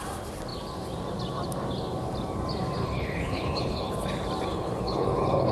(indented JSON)
{
  "title": "Pestalozzistraße, Berlin, Germany - Quiet green square, reverberant atmosphere",
  "date": "2019-04-20 11:15:00",
  "description": "The square with trees, green and a playground is enclosed by high residential building giving a really pleasant all round reverberation to the sounds of children, birds and a loud passing plane.",
  "latitude": "52.57",
  "longitude": "13.41",
  "altitude": "43",
  "timezone": "Europe/Berlin"
}